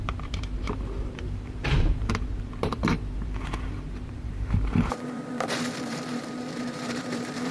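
Scattered small clicks and light scrapes of a screwdriver tip working at the steel self-adjusting sleeve bushing in the fan motor's end shield, prying it to get it out for cleaning.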